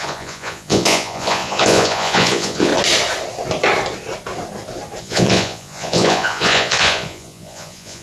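Irregular rubbing, scraping and soft knocks from a flour-dusted silicone dough mat being folded over sticky bread dough and pressed down by hand.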